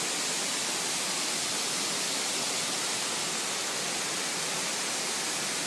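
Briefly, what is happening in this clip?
Nabegataki waterfall, a wide curtain of water pouring into its plunge pool, giving a steady rushing noise.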